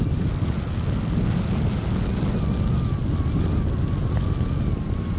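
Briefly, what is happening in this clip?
A car driving, with steady road rumble and wind buffeting the microphone.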